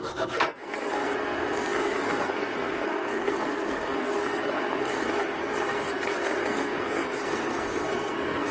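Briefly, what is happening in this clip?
A wooden ball being sanded: sandpaper scratching against the ball as it spins on the lathe, uneven and in stop-start stretches.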